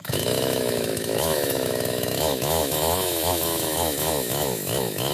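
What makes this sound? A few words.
chainsaw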